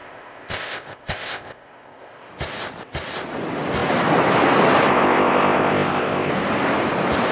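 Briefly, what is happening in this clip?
Ocean surf.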